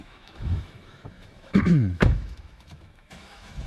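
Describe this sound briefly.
Peugeot 508 e-HDi's 1.6-litre four-cylinder turbo diesel being started. A few knocks and a sharp thump come first.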